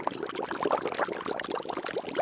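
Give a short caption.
Water bubbling and splashing, a steady dense stream of small drops and plops.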